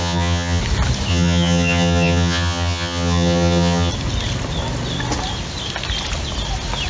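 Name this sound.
rooster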